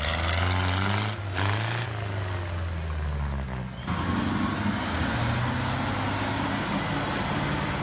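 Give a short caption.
Military truck engines working hard off-road, in a run of separate clips.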